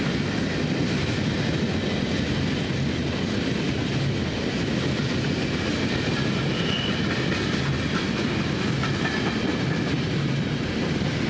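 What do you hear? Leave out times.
Freight train cars, here empty flatcars, rolling past close by: a steady, loud rumble and clatter of steel wheels on the rails that holds unbroken throughout.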